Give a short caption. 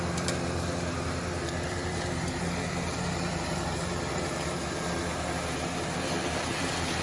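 John Deere 2025R compact tractor's three-cylinder diesel running steadily while it drives a rear-mounted Frontier GM1072 finish mower through grass.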